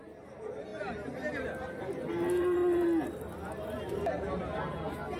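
A cow mooing once, a steady held call about two and a half seconds in, over the chatter of a crowd.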